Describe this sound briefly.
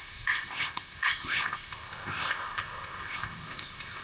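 Rapid sharp clicks and rustling from handling a homemade PVC multi-pump airgun.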